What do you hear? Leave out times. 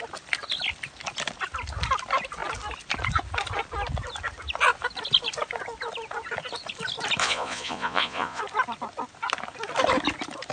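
A flock of young chickens clucking and calling continuously as they crowd together pecking at feed.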